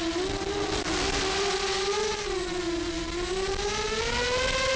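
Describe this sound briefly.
Nighthawk 280 quadcopter's brushless motors and propellers whining in flight.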